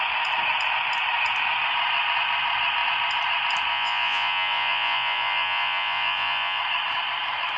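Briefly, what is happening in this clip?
HO scale model locomotive rolling along the track: a steady hiss with a few faint clicks.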